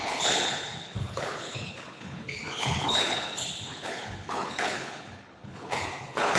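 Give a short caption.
A squash rally: the ball smacking off racquets and the court walls again and again at an uneven pace, with rubber-soled shoes squeaking on the wooden floor between the hits.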